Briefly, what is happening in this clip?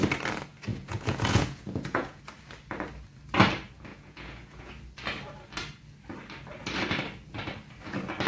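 A deck of gilt-edged tarot cards being shuffled by hand: an irregular run of card rustles and snaps, with a few longer swishes.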